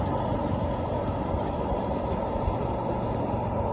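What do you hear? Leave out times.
Gauge 1 model freight train running past, a steady rolling noise of its wheels on the rails.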